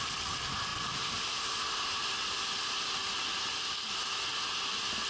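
Boat underway at speed: an outboard motor running steadily under a loud rush of wind and water along the hull.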